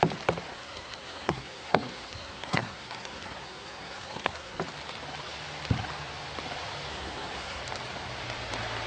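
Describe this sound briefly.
Rain falling steadily on reeds and leaves: an even hiss with irregular sharp drops striking close by.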